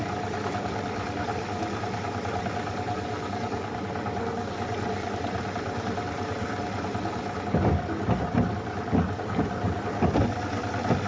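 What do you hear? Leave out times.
Small tabletop Hollander beater running: its electric motor and spinning beater roll make a steady hum while churning water and chopped cotton rag in the tub.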